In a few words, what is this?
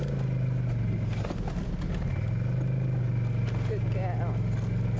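snowmobile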